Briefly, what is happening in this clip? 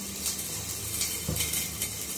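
Gas stove burner hissing steadily as a lump of charcoal is heated in its flame, with several light clicks and taps of the steel tongs holding it.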